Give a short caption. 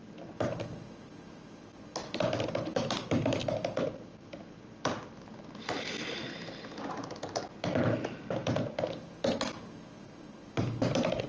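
Typing on a computer keyboard in short bursts of key clicks with pauses between, as shell commands are entered one at a time.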